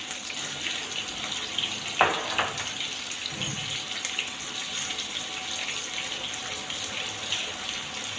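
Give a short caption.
Sliced onions sizzling steadily in hot oil in a wok, with two sharp knocks, a louder one later on.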